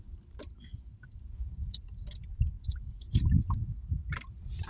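Wet fishing net being hauled in by hand over a wooden boat's gunwale: soft squishing and scattered small clicks over a low rumble.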